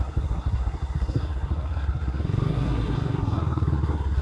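Honda motorcycle with an aftermarket exhaust idling, a fast steady run of exhaust pulses; the engine note rises slightly and grows louder about halfway through. The exhaust is loud enough that the rider was fined for it.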